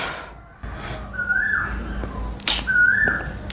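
Whimpering: four short high-pitched whines, each rising and then dropping, with brief breathy sounds between them.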